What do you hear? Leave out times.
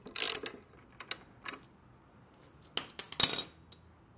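A hand socket ratchet clicking in runs of rapid even clicks as bolts on a motorcycle's exhaust and fairing are undone. Sharp metallic clinks of loose bolts and small parts being handled come in between.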